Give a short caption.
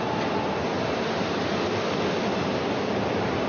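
Machine tools running on a factory floor, a steady even rushing noise with no clear rhythm.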